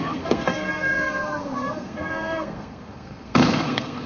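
Raised voices shouting in long, high calls, then a single sharp, loud bang near the end that dies away quickly, heard during a night street clash.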